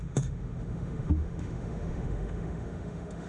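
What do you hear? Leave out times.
A hand wrench clinks against metal a few times while an AC compressor mounting bolt is worked loose, over a steady low hum.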